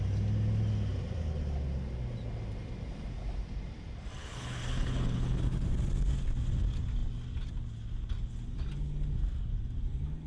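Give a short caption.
4WD vehicle's engine running as it drives along a track, its pitch shifting and bending with the revs.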